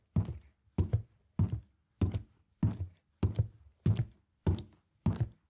Footsteps Walking On Wooden Floor Medium Pace
Trainers, Sneakers, Quiet, Man, Shoes, Floor, Boots, Foley, Hard-Floor, Walk, High-Heels, Walking, Concrete, Wooden, Staggering, Woman, Footsteps, Hardwood-Floor, Trousers, medium-pace, Fabric, Clothing, Running, Heels, Wooden-Floor, Wood, medium-speed, Asphalt